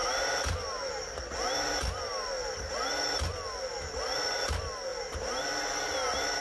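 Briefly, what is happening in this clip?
Scattered handling clicks and knocks.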